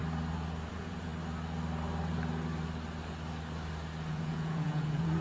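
Low, steady mechanical hum of a running engine or motor; its tone shifts slightly about four seconds in.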